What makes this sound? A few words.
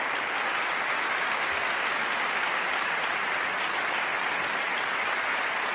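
applause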